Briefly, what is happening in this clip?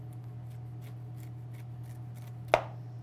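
Kitchen knife cutting the rind off a fresh pineapple on a cutting board: a run of small crisp ticks as the blade goes through the skin.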